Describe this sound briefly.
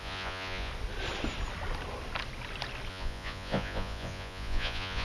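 Ducks quacking now and then while a kayak paddle dips and splashes in the water.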